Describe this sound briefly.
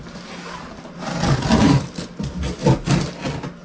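Cardboard box being slit open and brown kraft packing paper being torn and crumpled. The sound comes in several separate bursts of rustling and tearing.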